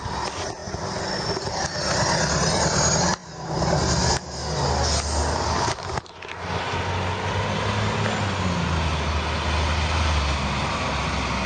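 City street traffic dominated by a heavy vehicle's engine running, its pitch rising and falling as it pulls along. The sound breaks off abruptly twice at cuts in the recording.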